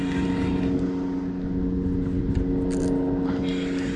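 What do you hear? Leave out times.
Outboard motor running at a steady pitch, with a low rumble of wind and water underneath.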